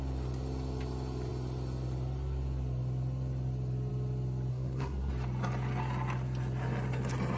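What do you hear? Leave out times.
A John Deere 26G mini excavator's diesel engine running steadily while it digs, its pitch holding under hydraulic load. Scattered sharp knocks and scrapes of the steel bucket against dirt and chunks of old driveway.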